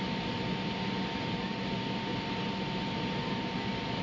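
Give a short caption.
Cabin noise of a McDonnell Douglas MD-88 climbing after takeoff: the steady roar of its rear-mounted Pratt & Whitney JT8D turbofans, with a constant thin whine running through it.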